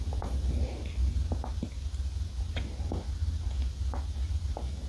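Close-miked chewing of a mouthful of soft, marshmallow-filled Choco Pie cake with closed lips: scattered wet mouth clicks, about one or two a second, over a steady low hum.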